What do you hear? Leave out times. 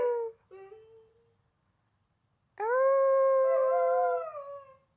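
Dog howling: five long drawn-out howls with short pauses between them.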